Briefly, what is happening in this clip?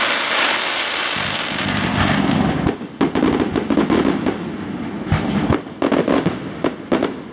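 Aerial fireworks.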